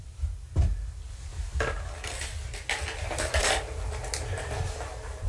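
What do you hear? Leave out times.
Orange plastic ball-track cat toy being handled and set down on the carpet, with several hard plastic knocks and a clatter.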